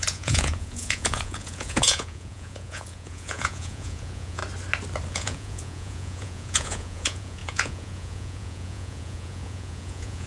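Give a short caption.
Close-miked unboxing handling of a Canon EOS R8 camera and its packaging: scattered light taps and clicks.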